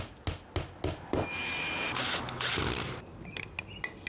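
Hand-tool work on a plastic security-camera mount: a quick run of sharp clicks and knocks, a brief high squeak, then two rasping scrapes of a screwdriver driving a screw into the mount on a stucco ceiling.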